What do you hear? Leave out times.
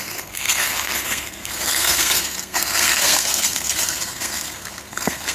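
Dry fallen leaves crackling and rustling as a hand pushes through the leaf litter, in several spells with short pauses between.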